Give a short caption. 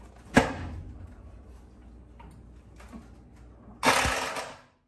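Electric impact wrench hammering in six short bursts, pulsed on and off, to loosen a water heater's tight hex magnesium anode rod. A single knock comes before the bursts.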